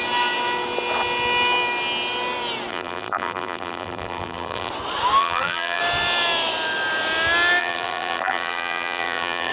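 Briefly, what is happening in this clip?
Whine of the small electric motor and propeller of an ultra-micro RC flying wing in flight. Its pitch rises and falls with the throttle.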